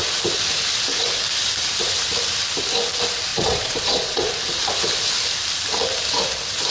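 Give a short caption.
Fried rice sizzling in an aluminium wok while being stir-fried, with irregular scrapes and knocks of a wooden spatula against the pan. The rice is being fried until it starts to smell scorched.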